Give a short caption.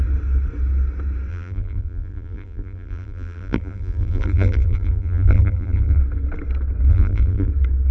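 Mountain bike riding a rough, leaf-covered dirt trail, heard through a GoPro's microphone: a heavy rumble of wind and motion against the mic.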